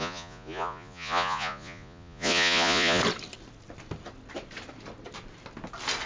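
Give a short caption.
Water splashing and dripping in a steel basin as potatoes are washed by hand, in a few separate bursts with quiet gaps and small clicks between them.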